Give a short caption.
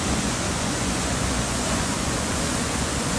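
Waterfall plunging down a rock face into a shallow rocky pool: a loud, steady rush of falling water.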